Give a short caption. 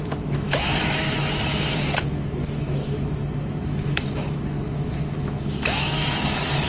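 Cordless drill-driver undoing the bolts of a Piaggio Vespa S50's transmission cover.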